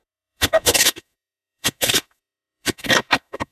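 A circuit board being handled and scraped on a work surface: several short bursts of scratching and scraping, separated by silence, as the board is worked on to take its heat sink off.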